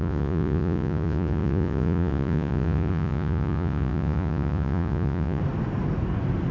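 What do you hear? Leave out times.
Steady road-traffic noise from passing vehicles.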